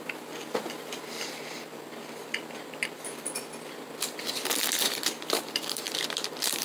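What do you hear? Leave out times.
A chewy granola bar being eaten from its foil wrapper.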